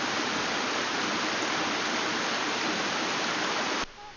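Shallow stream rushing steadily over rocks. It cuts off abruptly about four seconds in, leaving much quieter outdoor ambience.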